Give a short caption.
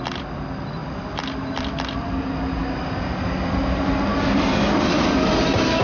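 ScotRail Class 334 electric multiple unit accelerating past, its traction motors whining in several steadily rising tones while the wheels clack rhythmically over the rail joints.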